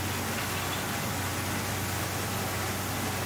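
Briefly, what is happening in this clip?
Komatsu PC1250 demolition excavator's big diesel engine running steadily with a deep hum that dips briefly a few times as the boom and demolition attachment work, over a constant rushing noise.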